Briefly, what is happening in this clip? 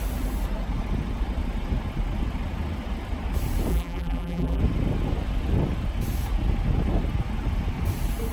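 Diesel railbus engine idling steadily, a low, even engine note with a constant level.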